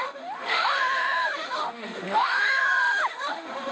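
A group of people cheering together in long, high shouts, three of them, each held for about a second with short gaps between.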